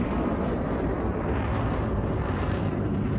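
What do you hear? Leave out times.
Two fighter jets flying past overhead.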